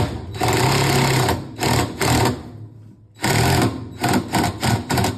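Cordless drill with a 3/8-inch socket running in short bursts to tighten the agitator bolt of an old Whirlpool/Kenmore top-load washer. There are two runs of about a second each and a couple of short blips, then after a pause another run and a quick series of brief pulses near the end as the bolt snugs down.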